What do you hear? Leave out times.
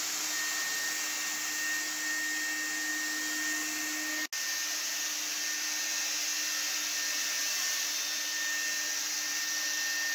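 Handheld electric ULV cold fogger's blower motor running steadily with a high whine over the hiss of its air and spray.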